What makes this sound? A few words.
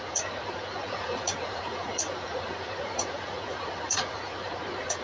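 click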